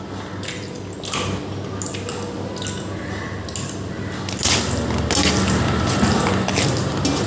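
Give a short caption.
Close-miked chewing and lip-smacking of a mouthful of rice and beef curry eaten by hand, with scattered wet clicks and squishes; fingers squelch through the curry-soaked rice on the plate.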